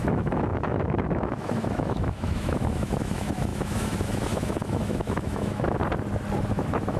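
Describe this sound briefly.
Wind buffeting the microphone over choppy water lapping and splashing against a boat.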